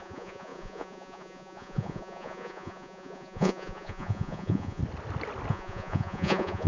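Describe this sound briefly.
Wind buffeting the microphone, starting after a brief silence.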